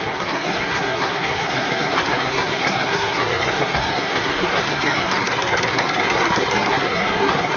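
Steady engine running sound at an even idle, the kind of tractor engine sound laid over toy tractor play.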